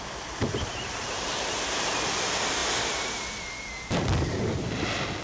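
A firework shell whistling as it climbs, a thin whistle slowly falling in pitch, then a loud boom as it bursts about three and a half seconds in, followed by a brief crackle. A dull thud comes about half a second in and a smaller one near the end, over the wash of surf on the shore.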